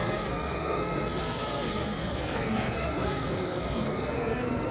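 Palm-sized quadcopter drone hovering: its four enclosed propellers make a steady rushing hiss with a faint, steady whine.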